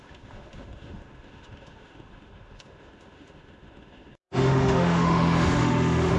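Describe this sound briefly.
Boat's outboard motor running steadily at speed, with wind and water hiss.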